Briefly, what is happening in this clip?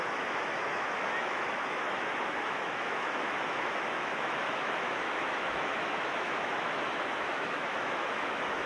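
Steady roar of whitewater rapids, water pouring over and around boulders.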